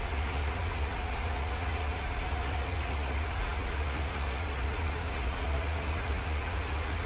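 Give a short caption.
1965 Cadillac Eldorado's 429 V8 idling with a steady low hum while the power convertible top folds down and rises again.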